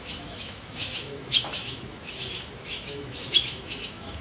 Soundscapes > Nature
Corfu - Swifts, Distant Noise
Field-recording made in Corfu on an iPhone SE in the summer of 2025.